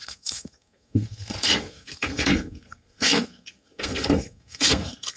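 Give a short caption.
Irregular metallic clicks, clunks and scrapes from the T-25 tractor's newly fitted throttle pedal and linkage rods as they are worked by hand and foot to check that they move, with the engine not running.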